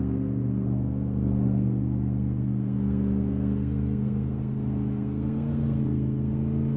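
Powerboat engine running loud and steady at low speed, its pitch holding level apart from a brief wobble about five and a half seconds in.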